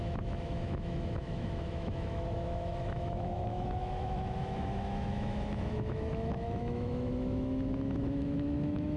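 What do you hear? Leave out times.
Yamaha YZF-R6's inline-four engine running under way.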